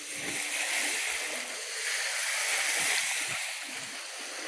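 Lake water lapping and splashing at the shoreline, a steady hiss with uneven low rumbles.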